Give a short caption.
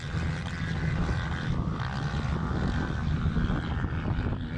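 A field of quad-bike (ATV) engines running together at high revs in a dense, steady drone as the race field pulls away from a mass start.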